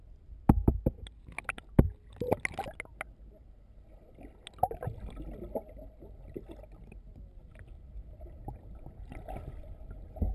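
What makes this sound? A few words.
underwater camera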